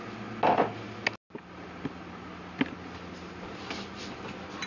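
Kitchen utensils clattering against dishes, a short loud rattle of several strokes early on, then a few light knocks and ticks as a spatula is fetched and handled.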